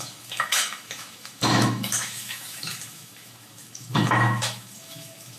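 Wooden spatula knocking and scraping against a nonstick pan and a glass plate as fried boiled eggs are scooped out: three clacks, the loudest a little under two seconds in and another past four seconds.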